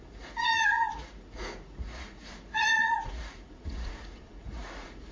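A domestic cat meowing twice, two short meows about two seconds apart. She is demanding to be let out the front door.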